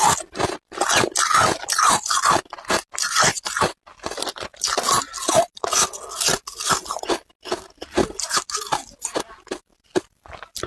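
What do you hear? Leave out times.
Pink ice pieces being bitten and chewed: a dense run of sharp crunching and cracking, broken by a few short pauses.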